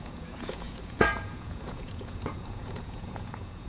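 Footsteps on a paved sidewalk at walking pace, roughly two steps a second, with one sharper, louder click about a second in.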